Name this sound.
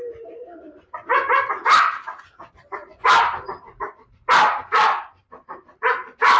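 dog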